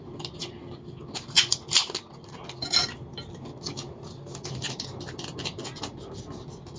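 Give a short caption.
A small plastic knife scraping butter out of a single-serve packet and spreading it on toast: a steady run of light clicks and scrapes.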